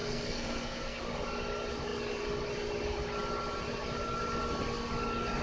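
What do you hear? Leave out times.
Interior running noise of a Meitetsu 6000 series electric train at speed between stations: a steady rumble of wheels on rail, with a constant low hum and a higher tone that fades in and out.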